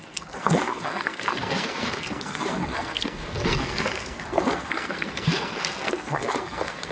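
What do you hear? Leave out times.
Kayak paddle strokes: the blades dipping and splashing in the water.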